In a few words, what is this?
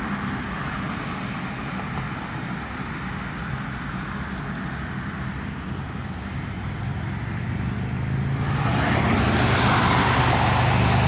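jet aircraft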